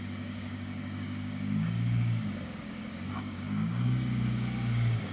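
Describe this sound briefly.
Ford Maverick (Nissan GQ Patrol) 4x4 engine revving up and down as it crawls over rocks.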